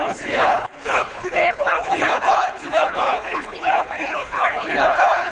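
Crowd of protesters shouting slogans together, many voices overlapping in repeated loud shouts.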